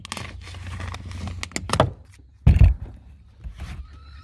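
Plastic wrapping of dog-food rolls crinkling and rustling as they are handled at a metal bin, then one loud thud about two and a half seconds in.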